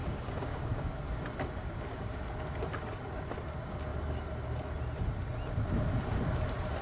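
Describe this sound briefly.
Quickie power wheelchair's electric drive motors running with a steady whine as it rolls over asphalt.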